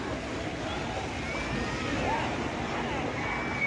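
Busy water park ambience: a steady wash of water noise under the distant shouts and chatter of many people.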